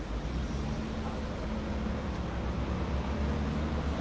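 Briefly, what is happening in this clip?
Road traffic: a motor vehicle's engine rumbling close by, growing a little louder.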